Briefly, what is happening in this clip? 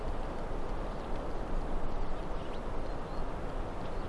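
Steady wind noise buffeting the microphone, a rumbling hiss that rises and falls in gusts.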